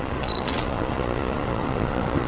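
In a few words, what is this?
camera shutter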